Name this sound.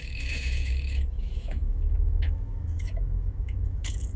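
sewing machine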